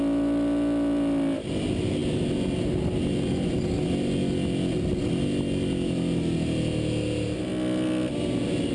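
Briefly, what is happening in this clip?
Ducati motorcycle's L-twin engine under hard riding on a race track, pitch climbing and dropping with each gear change and throttle roll-off through the corners, with wind rush on the bike-mounted camera.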